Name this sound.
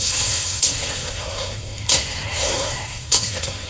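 spatula stirring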